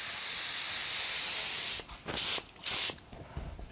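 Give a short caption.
Gravity-feed spray gun on compressed air spraying thin etching primer.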